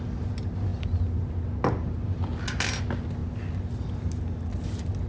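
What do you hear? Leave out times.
Scattered metallic clicks and clinks of hand tools and bolts against the quilting machine's metal carriage and mounting plate as it is unbolted, over a steady low hum.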